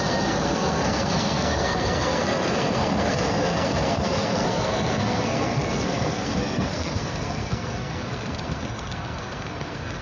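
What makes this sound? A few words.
tram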